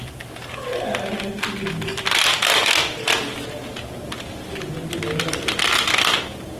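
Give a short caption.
A 3x3 Rubik's cube being turned quickly by hand, its plastic layers clicking and clacking in short flurries with brief pauses between.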